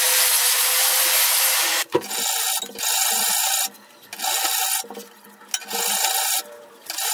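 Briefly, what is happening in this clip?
A hand file rasping across the steel jaw of an old post vise.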